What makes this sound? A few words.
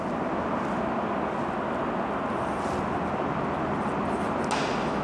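paper handling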